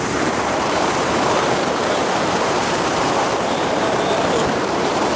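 Steady rushing wind noise on the microphone while riding a small motorcycle.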